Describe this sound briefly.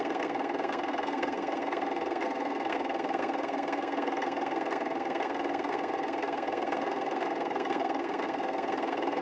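Steady machine hum, unchanging in level and pitch, with faint regular ticks.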